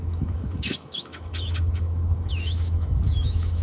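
Pomeranian puppy making high-pitched squeaky whines: a few short squeaks about halfway, then curved squeaky calls in the second half, over a steady low hum.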